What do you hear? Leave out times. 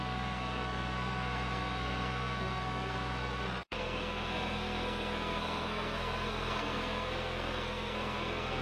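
Kioti compact tractor's diesel engine running steadily while its front loader pushes a small wooden shed.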